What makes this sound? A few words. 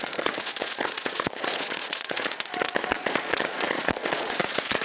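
firecrackers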